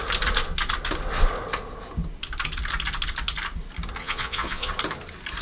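Keystrokes on a computer keyboard: irregular runs of quick key clicks with short pauses, one sharper click about one and a half seconds in.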